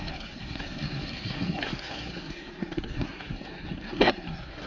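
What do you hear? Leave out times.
Mountain bike being ridden along a dry dirt trail, heard from an on-board action camera: a rumble of tyres and wind on the microphone, with a few sharp knocks and rattles as the bike goes over bumps.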